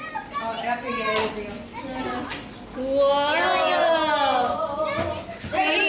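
Young children's high-pitched voices calling out, the loudest a drawn-out call from about three to four and a half seconds in.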